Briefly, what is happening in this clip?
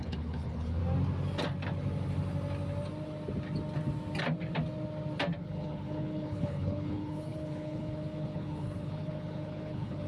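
JCB 3CX backhoe loader's diesel engine running as the backhoe digs a trench in sandy soil. The engine's pitch and load step up and down as the arm works, with occasional sharp knocks.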